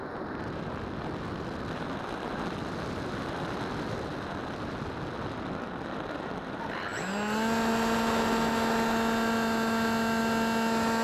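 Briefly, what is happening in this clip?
Steady air rushing past an RC foam plane's onboard camera in flight.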